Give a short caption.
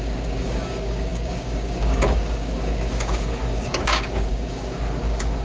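A steady mechanical hum with a low rumble runs throughout. Scattered light clicks and taps come from handling the copper capillary tube and sensing bulb against the evaporator coil.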